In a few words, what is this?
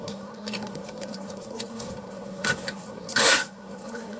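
blender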